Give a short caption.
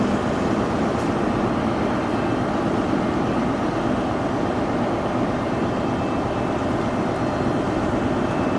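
A ScotRail multiple unit running past along the platform.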